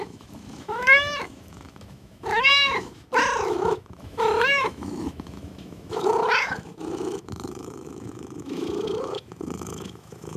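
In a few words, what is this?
cat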